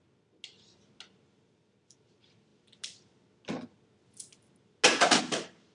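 Scattered light clicks and ticks from handling a marker at a whiteboard, with a knock about three seconds in and a louder, longer scraping rustle around five seconds in.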